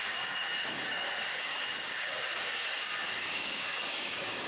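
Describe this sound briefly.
Jet airliner engines at takeoff power.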